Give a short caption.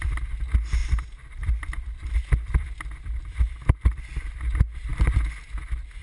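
Wind buffeting a helmet-mounted action camera's microphone in a loud, uneven rumble, with irregular knocks and rattles from moving fast over a rough dirt trail.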